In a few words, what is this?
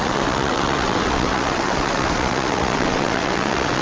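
river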